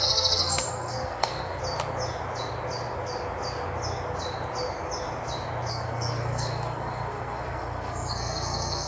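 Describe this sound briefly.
Songbirds singing in woodland: a long run of quick, high notes, broken several times by a short, dense high trill, over a steady low rumble.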